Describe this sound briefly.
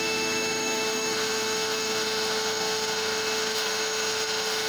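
Electric wet tile saw running steadily with a constant motor whine while a small block of petrified wood is ground against its blade. The grinding hiss rises and eases several times as the stone is pressed in and backed off.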